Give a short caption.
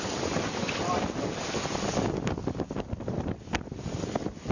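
Wind buffeting the microphone aboard a catamaran under way, over the rush of water past the hull.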